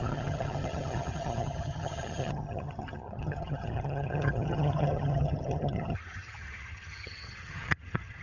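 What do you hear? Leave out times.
Seawater sloshing and splashing with a low rumbling noise as waterlogged rubbish is dragged up out of a harbour.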